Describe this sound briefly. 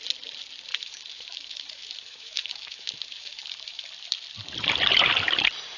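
Scuba diver breathing through a regulator underwater.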